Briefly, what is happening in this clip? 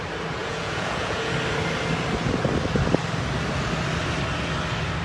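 Steady city street traffic: engines running and wind on the microphone.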